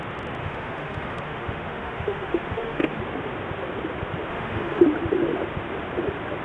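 Underwater pool sound: a steady hiss with a few short, low, hoot-like sounds about one and a half seconds in and again about four and a half seconds in, the second set the loudest.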